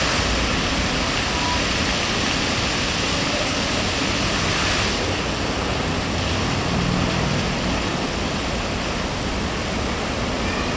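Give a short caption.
Fountain jets spraying and splashing in a steady rushing hiss.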